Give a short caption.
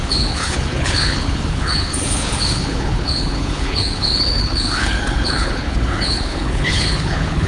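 Birds calling outdoors.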